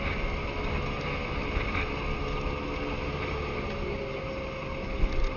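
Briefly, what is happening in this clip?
Scooter engine running steadily at cruising speed.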